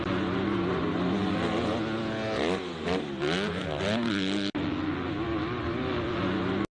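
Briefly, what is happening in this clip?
Dirt bike engine revving hard under throttle, its pitch repeatedly rising and falling through gear changes.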